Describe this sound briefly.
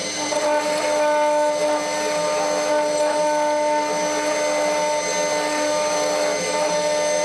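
CNC router spindle running with a steady whine while a small end mill cuts engraved lettering into a brass plate, with a hiss of cutting noise that shifts as the tool moves through the letters.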